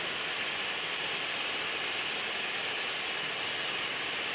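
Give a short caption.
Eurocopter EC135 air ambulance helicopter running on the ground before lift-off: a steady turbine whine and rotor noise.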